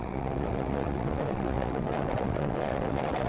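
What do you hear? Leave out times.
Steady riding noise aboard a moving Yamaha N-Max scooter: a dense, even rush of wind and road noise with the engine beneath.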